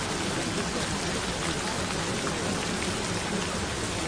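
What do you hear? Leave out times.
Steady rain falling: an even hiss with scattered drops pattering.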